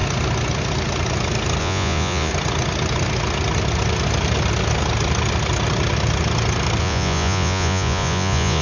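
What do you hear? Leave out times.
Small grey vintage Ferguson tractor's engine running steadily as it pulls a plough through the soil.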